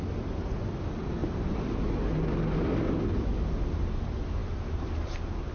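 Steady low outdoor background rumble, with a broad swell rising and fading about two and a half seconds in.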